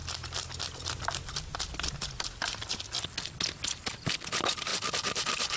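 A knife blade scraping scales off a large freshwater fish in quick repeated strokes, several a second, stopping near the end.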